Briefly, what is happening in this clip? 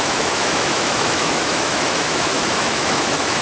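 Steady rush of a forest stream flowing over rocks, an even wash of water noise with no breaks.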